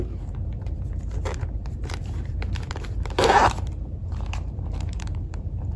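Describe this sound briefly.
Close, quiet handling of small items (a paper planner, a pen, a canvas tote bag).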